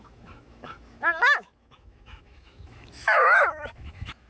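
Dog vocalising during tug play with a rope toy: two short, wavering whiny yips a little over a second in, then a louder, harsher bark about three seconds in.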